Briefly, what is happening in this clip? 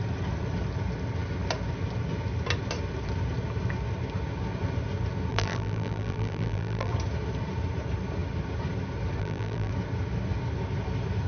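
A pot of chicken sinigang boiling with a steady bubbling hiss.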